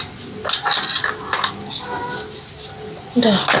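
A small garden trowel tapping and scraping on potting soil in a plastic pot: a handful of short, scratchy clicks as the soil around a plant is pressed down with the back of the trowel.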